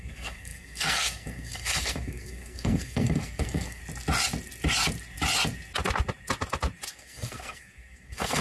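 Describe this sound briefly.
Wooden spoon stirring a sticky, sloppy whole-wheat flour dough in a bowl: irregular scraping strokes with small knocks of the spoon.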